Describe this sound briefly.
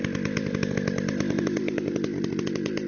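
Holzfforma G395XP two-stroke chainsaw with a 42-inch bar and ripping chain, mounted in an Alaskan chainsaw mill, running at full throttle as it rips lengthwise through a log to cut a slab.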